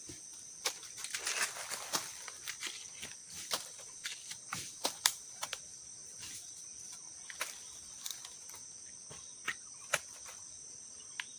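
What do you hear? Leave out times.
Husk being stripped off a freshly cut bamboo shoot by hand.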